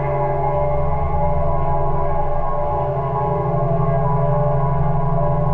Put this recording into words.
Geophone on some railings under the bridge. Drone is the tone!